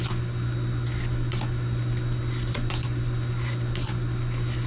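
Lorcana trading cards being handled and flipped through one at a time: irregular light clicks and snaps of card stock, over a steady low hum.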